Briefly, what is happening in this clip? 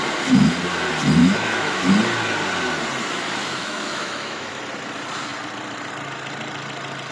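Renault Twingo's freshly rebuilt 8-valve four-cylinder engine idling steadily.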